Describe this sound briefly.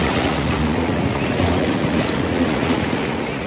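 Seawater washing and lapping among shoreline rocks, with wind buffeting the microphone.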